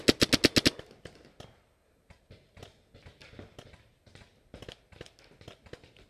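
Paintball marker firing a rapid burst of about a dozen shots in just over a second, close and loud. After it come scattered fainter pops of paintball fire.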